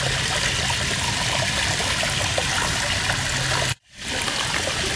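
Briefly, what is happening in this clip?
Small woodland waterfall trickling and splashing into a pool: steady running water.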